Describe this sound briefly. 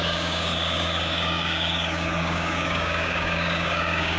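Mahindra 575 tractor's diesel engine running steadily under heavy load while pulling a trolley piled with sugarcane.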